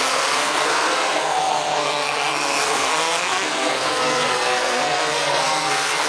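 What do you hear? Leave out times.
Engines of several 1600cc off-road racing buggies running hard, their pitch rising and falling as the drivers work the throttle and the cars pass.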